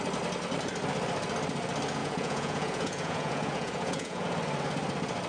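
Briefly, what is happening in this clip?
Predator-type 420cc single-cylinder small engine running with no load on a new Hipa replacement carburetor.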